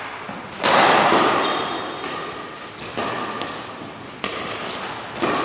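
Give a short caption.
Badminton rally.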